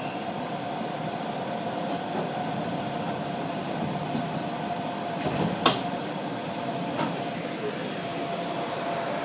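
Inside a standing Iyo Railway 3000-series electric train: a steady electric hum over a low rumble, with a few clicks and one sharp knock about six seconds in.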